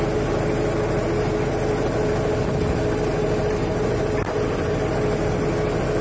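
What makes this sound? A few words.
machinery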